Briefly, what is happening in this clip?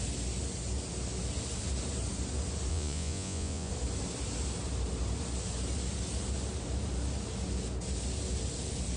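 Steady low rumble of a paint booth's ventilation fans, with a high hiss of compressed air from a spray gun that swells and eases as the coating is sprayed on.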